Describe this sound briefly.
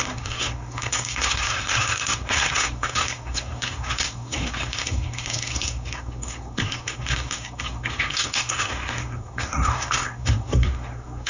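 Small hard 3D-printed plastic crown parts clicking and clattering on a table as they are picked through, sorted and set down, in irregular quick clicks.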